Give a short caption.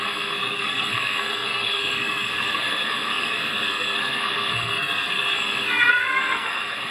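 Handheld electric mixer beating thick fudge mixture in a steel bowl.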